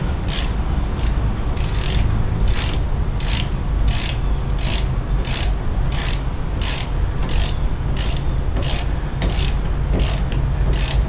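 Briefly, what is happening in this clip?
Hand ratchet with a 13 mm socket clicking back and forth as the brake caliper bolts are run in.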